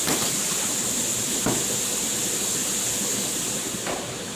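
Steady hiss of factory background noise, with two light clicks, one just after the start and one about one and a half seconds in.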